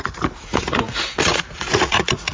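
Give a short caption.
A phone being handled and set back up on a desk.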